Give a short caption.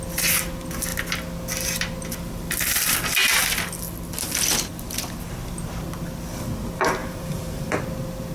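Roasted nuts dropped by hand into a plastic zip-top bag, clicking in small scattered drops with light plastic rustling.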